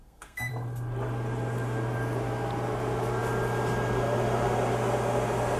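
Sharp microwave oven beeps as it is started, and about half a second in begins running with a loud, steady low hum and fan noise. It is heating at its 1000 W setting, drawing close to 1,490 W.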